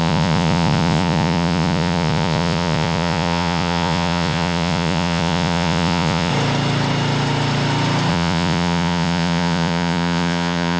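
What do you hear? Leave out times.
Predator Ghost 212cc single-cylinder four-stroke engine running steadily on a dyno, on the break-in run of a never-before-run engine.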